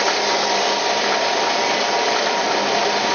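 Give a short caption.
Sesame milling machine running steadily while milling sesame seed: a loud, even mechanical noise with a faint steady hum underneath.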